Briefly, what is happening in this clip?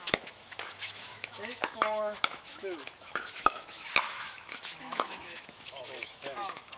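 Pickleball rally: paddles striking a plastic pickleball, sharp pops at irregular intervals.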